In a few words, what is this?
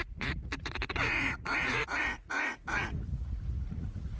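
duck call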